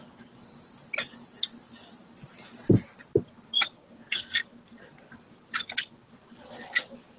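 Shovels scraping and crunching into a mound of loose earth in short, separate strokes, with two heavy thuds a little over two and a half seconds in as shovelfuls of earth drop into the grave.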